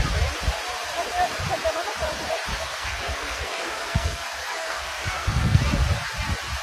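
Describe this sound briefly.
Steady rush of water from the Magic Fountain of Montjuïc's large jets, with wind rumbling irregularly on the microphone.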